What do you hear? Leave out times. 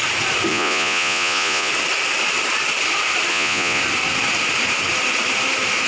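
Heavy rain pouring steadily, with floodwater running and splashing across a tiled floor.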